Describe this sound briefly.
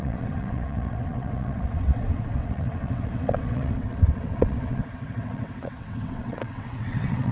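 A fire engine's diesel engine running as the 2020 E-One Typhoon pumper pulls out.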